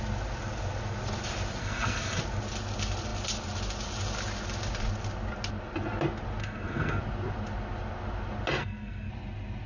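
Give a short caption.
Eggs frying in a pan with a steady sizzle over a low steady hum. A few sharp knocks of utensils follow.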